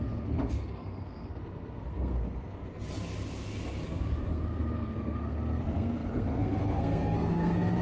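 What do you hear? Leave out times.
Autocar McNeilus front-load garbage truck's diesel engine running.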